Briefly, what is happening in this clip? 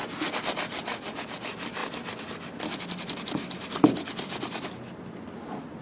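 Yellow cleaning putty rubbed briskly back and forth over the keys of a slim white keyboard: a rapid, scratchy scrubbing.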